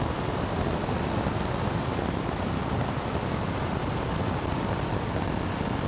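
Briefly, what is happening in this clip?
Steady wind rush buffeting the microphone of a camera travelling along a road at about 55–75 km/h, with no clear engine note heard.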